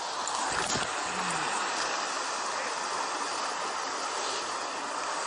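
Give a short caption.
Steady rush of fast-flowing floodwater pouring through a desert wash, with a couple of brief knocks.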